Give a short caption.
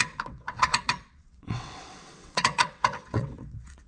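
A 10 mm ratcheting wrench clicking in quick runs, with metal clinks, as the factory amplifier's mounting nuts are loosened.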